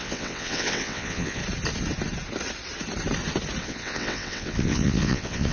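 Skis sliding over snow, a rough scraping hiss, with wind buffeting the microphone; it grows louder about four and a half seconds in.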